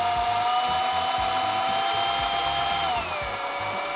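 DC motor of a cable-winding machine running under PWM speed control, a steady whine that rises slightly in pitch and then drops a little after three seconds as the controller slows the motor while the wound length nears its set value.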